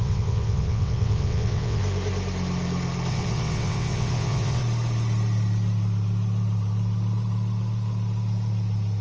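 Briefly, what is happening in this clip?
Ford Focus ST225's 2.5-litre turbocharged five-cylinder engine idling steadily with a tap in it. The owner suspects the tap is a broken piston skirt and is sure it is not the crank.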